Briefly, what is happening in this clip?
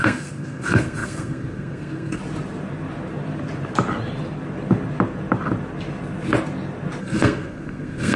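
Kitchen knife slicing fresh ginger on a plastic cutting board.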